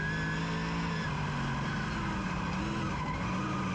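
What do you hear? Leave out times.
Speedway race car's engine under racing load, heard from inside the cockpit: loud and steady.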